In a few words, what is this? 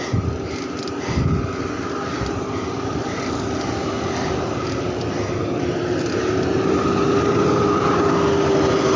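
engine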